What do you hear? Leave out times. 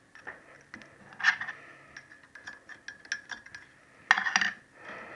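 Small metallic clicks and scrapes of a steel pick and a valve spring compressor as collets are worked into the spring retainer on a Triumph T120R cylinder head. Several sharper clinks are scattered through, and a faint steady high whine runs underneath.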